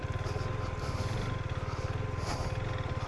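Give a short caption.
Motorcycle engine running at low revs with an even, rapid pulsing as the bike is ridden very slowly over rough ground.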